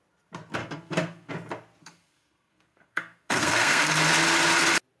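Knocks and clatter as the steel jar and lid are settled on a Wonder Maxie Plus mixer grinder, then the grinder's motor runs loud and steady for about a second and a half, grinding onion, green chillies and whole spices with a little water into a masala paste, and cuts off suddenly.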